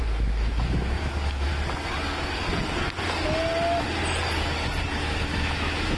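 Camper van driving along a sandy dirt road: a steady low rumble of engine and road noise with wind on the microphone.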